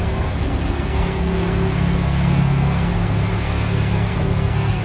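A steady low engine hum that grows a little louder in the middle and then eases off.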